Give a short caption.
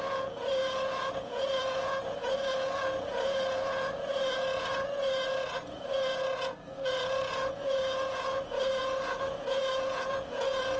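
Bridgeport milling machine running a 3/16-inch disc milling cutter through a metal workpiece during a cut.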